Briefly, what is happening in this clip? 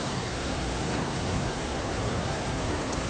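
Heavy rain falling steadily onto a flooded street and wet paving.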